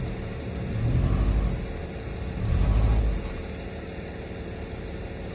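Subaru Forester's engine revving in three surges about a second and a half apart as it climbs the tilted steel bed of a rollback tow truck, then running steadily at low revs once the car is up on the bed.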